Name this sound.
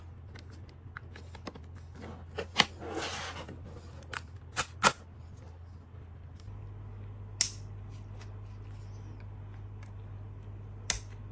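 plastic clips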